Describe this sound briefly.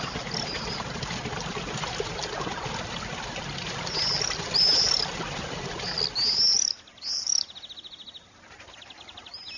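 Steady rush of a waterfall with small birds chirping now and then over it.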